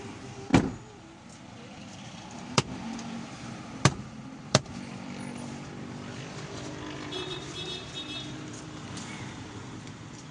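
Steady low hum of vehicle traffic heard from inside a car, broken by four sharp knocks: a loud one about half a second in, then three lighter ones between about two and a half and four and a half seconds in.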